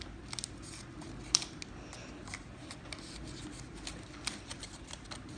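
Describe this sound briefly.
Origami paper being folded and creased by hand: irregular crinkling and short sharp crackles as the folds are pressed and shaped.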